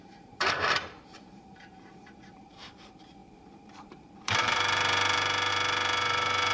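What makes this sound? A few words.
scroll saw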